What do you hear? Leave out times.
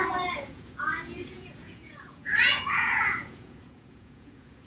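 Soft, indistinct talking in a few short phrases.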